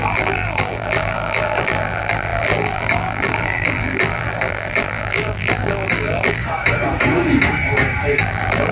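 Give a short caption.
Freshly wound antique mantel clock ticking: faint, steady, even ticks of its movement.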